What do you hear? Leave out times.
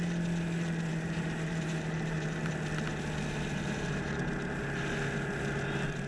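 Yamaha R3's parallel-twin engine running at a steady cruise, heard from the handlebars with wind noise.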